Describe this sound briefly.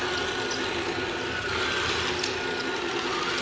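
Small electric drive motors and gearboxes of a 1/35-scale Q-version ZTZ-99A remote-control toy tank whining as it drives. The whine starts and stops several times, rising in pitch as the tracks speed up and falling as they slow.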